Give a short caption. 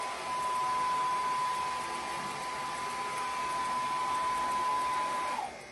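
Pet grooming blow dryer running with a steady rushing noise and a high whine.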